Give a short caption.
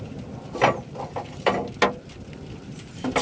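Irregular sharp metal clanks with a brief ring, steel striking steel at a rotary cutter's blade assembly: a hammer knocking at a blade that is stuck and won't come out. The strikes come singly and in short clusters, about ten in all.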